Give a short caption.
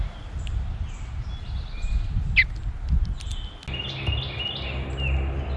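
Wild songbirds chirping in the background with short, repeated notes, over a low rumble, with two sharp taps. Late on, a steady low hum comes in and the chirping gets busier.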